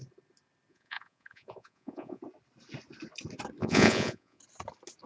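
Scattered soft clicks and knocks, then a louder scraping rustle about four seconds in: desk and handling noise.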